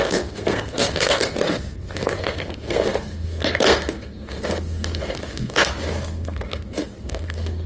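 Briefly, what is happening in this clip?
Soft clay-topped slime with rainbow foam beads being stretched, folded and squeezed by hand. It gives irregular sticky pops, crackles and snaps, a few of them sharp and loud.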